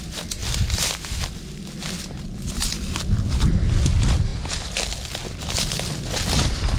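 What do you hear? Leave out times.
Footsteps crunching and rustling through dry grass and brush, irregular crackly steps, over a low gusty rumble of wind on the microphone.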